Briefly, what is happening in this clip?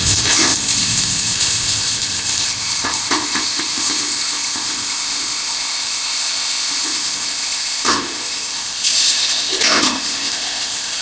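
Murukku deep-frying in hot groundnut oil in an aluminium kadai, with a steady sizzle.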